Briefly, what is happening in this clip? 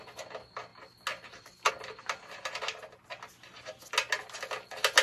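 Light, irregular clicks and taps of small steel hardware being handled by hand: a spring washer and lock nut being fitted onto a bumper-bracket bolt.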